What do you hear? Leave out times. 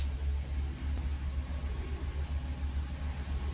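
Passenger ferry's diesel engine running, a steady low drone under the hiss of wind and water on deck.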